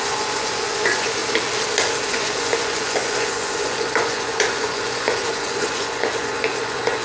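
A wooden spoon stirring diced vegetables in a frying pan over a faint steady sizzle, with irregular light clicks and scrapes of the spoon against the pan starting about a second in.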